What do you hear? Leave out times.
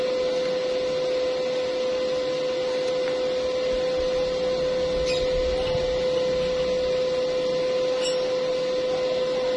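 A steady mid-pitched hum that holds one unchanging pitch throughout, with a few faint ticks.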